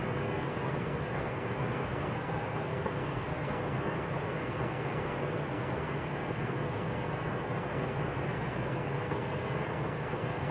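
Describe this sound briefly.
Steady mechanical hum and hiss from a running machine, with a low drone and a fainter higher tone, holding level without change.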